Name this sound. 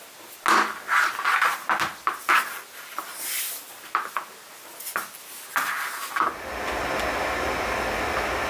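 leather stamping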